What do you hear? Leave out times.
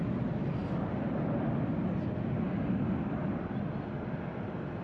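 IBEX Airlines regional jet's turbofan engines spooling up for takeoff.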